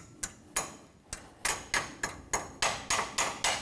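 About a dozen sharp metallic clicks and taps as a steel cotter pin is worked through a tie rod end's castle nut and its legs are bent over. The clicks come irregularly and closer together from about halfway in.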